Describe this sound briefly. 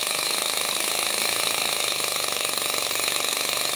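Small flame-licker (vacuum) model engine running steadily at speed, its piston, valve and flywheel making a continuous rapid mechanical running sound.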